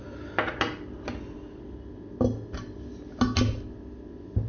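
About half a dozen light clinks and knocks of hard kitchenware being handled, spaced irregularly over a few seconds, most likely the parts of a portable coffee maker and a glass.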